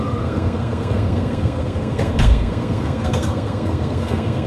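Steady low background hum with a dull thump about halfway through, followed shortly by a few light clinks of cutlery and dishes.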